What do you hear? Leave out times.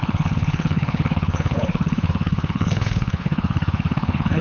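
Coleman CC100X mini bike's 99cc single-cylinder engine running with a rapid, even firing pulse.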